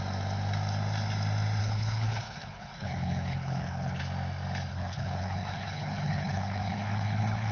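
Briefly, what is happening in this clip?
Diesel farm tractor engine running steadily under load while pulling a tined cultivator through the soil.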